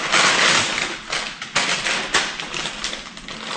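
Paper burger wrapper rustling and crinkling as a fast-food burger is unwrapped, loudest in the first second, then a scatter of lighter crackles.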